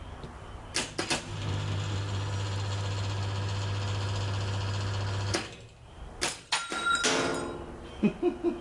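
Stripped arc-welder transformer humming loudly under a dead short through an aluminium heat sink clamped across its secondary leads, with crackling at the contacts. The hum cuts off suddenly after about four seconds as the heat sink gives way, followed by scattered metallic clicks and knocks.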